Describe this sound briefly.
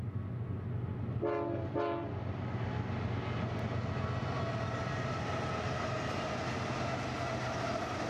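BNSF double-stack intermodal freight train passing: the lead diesel locomotives drone low as they approach.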